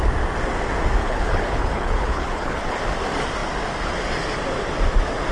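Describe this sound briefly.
Steady rush of shallow river water spilling from concrete culverts, with wind buffeting the microphone in low gusts.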